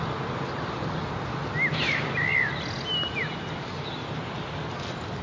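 Outdoor ambience: a steady low background rumble, with a few short bird chirps about one and a half to three seconds in.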